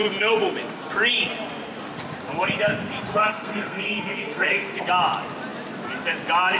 munich - city tour, theatiner church